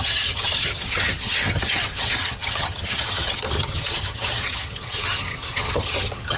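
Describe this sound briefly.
Paper being torn by hand in a series of short, irregular rips, with the sheets rustling between them, as the page edges are torn jagged.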